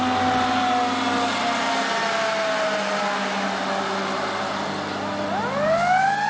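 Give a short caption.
Fire engine's siren wailing as the truck drives past, its pitch sliding slowly down.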